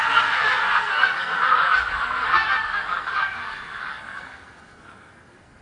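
A huge flock of geese calling all at once, a dense chorus of overlapping honks. It fades away over a couple of seconds, about four to five seconds in, leaving near silence.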